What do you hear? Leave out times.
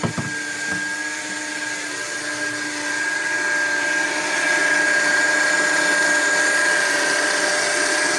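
Countertop blender switched on and running, blending a thick Irish moss and aloe gel concentrate.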